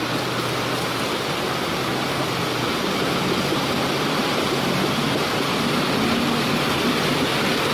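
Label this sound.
river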